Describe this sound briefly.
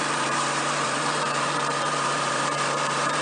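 The diesel engine of a Sides Renault 4x4 forest fire engine running steadily, driving its fire pump while the roof monitor throws a long water jet. A constant whine sits over the engine, along with an even rush of spray.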